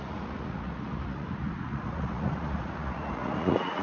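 Steady rumble of a twin-engine jet airliner's engines as it flies away low on landing approach. The rumble cuts off abruptly near the end.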